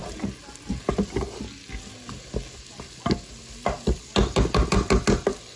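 Wooden spoon stirring chopped vegetables sautéing in a Drew & Cole multicooker's pot: irregular scrapes and knocks, then a quick run of about a dozen strokes near the end, over a faint sizzle.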